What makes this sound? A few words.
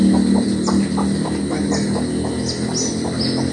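bird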